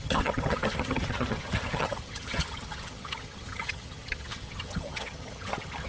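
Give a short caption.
Hands rummaging through shallow water and water weeds, picking up snails.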